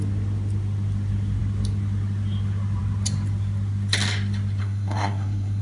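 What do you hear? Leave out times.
Multimeter test probes and a small diode's wire leads clicking and tapping as they are handled and set down on a wooden table.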